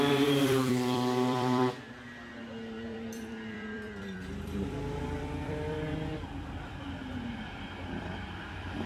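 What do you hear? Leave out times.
Yamaha RX-King 135cc two-stroke motorcycle engine revving.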